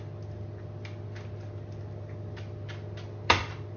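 Tarot cards being shuffled by hand: a run of soft, irregular card clicks, with one sharper snap near the end.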